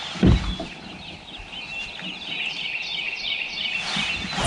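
Wild birds calling, a run of quick repeated chirping notes, over quiet open-water ambience. A single sharp knock about half a second in, and some rustling near the end.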